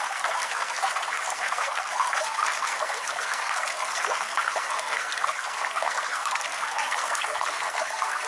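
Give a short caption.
A thin stream of water pouring from a pipe spout into a full bathtub, trickling and splashing steadily.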